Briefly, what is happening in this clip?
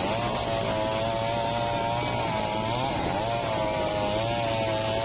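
Homemade bench circular saw sawing gmelina (white teak) wood.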